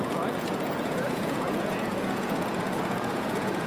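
Busy street ambience: many people talking at once, with traffic running underneath, steady throughout.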